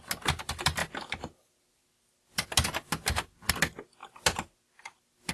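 Keystrokes on a Commodore home computer's keyboard: a quick run of typing, a pause of about a second, then a second run and a few single key presses. The typing enters the LOAD command for COBOL 64 and the SYS command that starts it.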